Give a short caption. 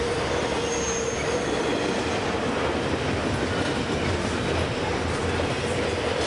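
Double-stack intermodal container well cars rolling past close by: a loud, steady rumble of steel wheels on rail with a constant hum.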